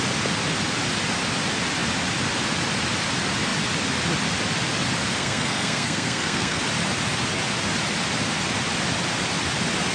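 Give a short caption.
Mountain stream rushing steadily over rocks.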